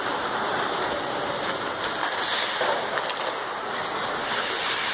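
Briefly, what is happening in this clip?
Ice hockey play on an indoor rink: skate blades scraping and carving across the ice in a steady noisy wash, with a few sharp knocks.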